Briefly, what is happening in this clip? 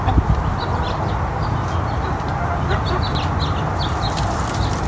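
Backyard chickens making soft clucking sounds while they preen, with many short high chirps scattered throughout, over a steady low background rumble.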